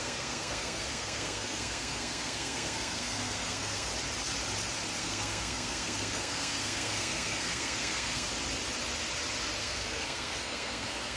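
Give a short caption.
Heavy rain pouring down.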